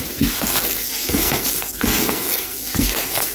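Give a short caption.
Hand squeezing and mashing a soft potato-and-chicken mixture in a plastic bowl: faint, irregular squelches and soft pats.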